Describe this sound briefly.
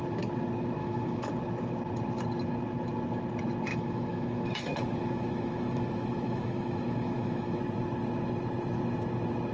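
Scattered clinks and clacks of cookware and utensils being handled, over a steady appliance hum.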